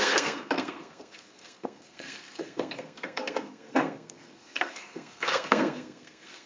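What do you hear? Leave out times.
Rip saw cutting a block of Banksia wood held in a vise.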